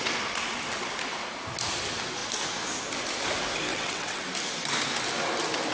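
Karate pair training in a large sports hall: irregular taps, slaps and thuds from strikes, blocks and footwork, over a constant wash of noise from the many people training.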